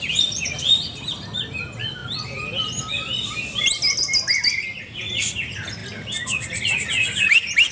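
Several caged greater green leafbirds (cucak ijo) singing together in a dense, overlapping chorus of quick chirps, whistles and sharp rising notes. A fast, high trill comes in about three and a half seconds in, and a run of rapid ticking notes follows a few seconds later.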